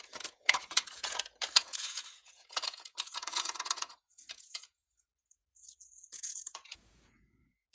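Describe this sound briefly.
Small plastic toy cases and confetti being handled by hand: scattered sharp plastic clicks and taps, with stretches of rustling and rattling and short quiet gaps between them.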